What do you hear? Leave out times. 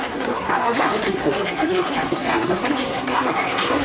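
Women talking in conversation over the background chatter of a crowd in a large hall.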